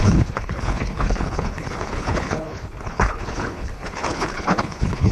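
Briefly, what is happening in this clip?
Canyon Strive enduro mountain bike descending a dirt forest trail: tyres rolling over dirt and roots, with irregular thumps and rattles from the bike over the bumps.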